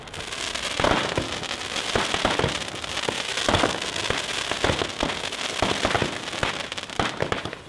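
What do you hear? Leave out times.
A 25-shot consumer firework cake firing shot after shot, each a sharp report at uneven intervals.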